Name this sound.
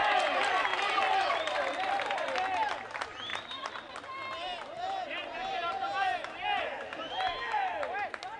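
shouting voices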